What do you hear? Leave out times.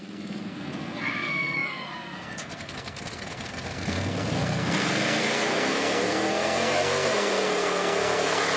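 Engines of lifted square-body Chevrolet mud trucks revving hard through deep mud, the pitch climbing and falling again and again as the drivers work the throttle.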